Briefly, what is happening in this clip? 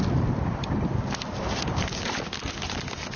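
Paper work order being handled close to the microphone: a low rumble of handling noise.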